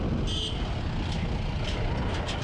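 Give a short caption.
Steady road and engine rumble inside a moving taxi.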